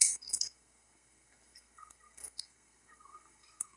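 Wet lip smacks as food is sucked off the fingers, a few sharp ones in the first second, then fainter chewing and mouth clicks while eating rice with the hands.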